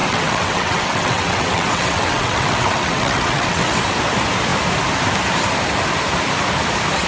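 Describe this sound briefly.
Mountain stream just above a waterfall, rushing steadily over flat rock ledges as a constant even hiss of water.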